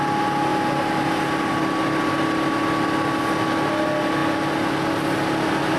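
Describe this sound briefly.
Impact pulverizer grinding plant running while grinding turmeric: a steady mechanical drone with several held whining tones over a rushing, grinding noise.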